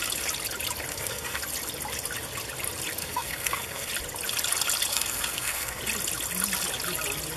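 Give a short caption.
Valley stream water flowing steadily, a continuous babble of running water with small splashy ticks throughout.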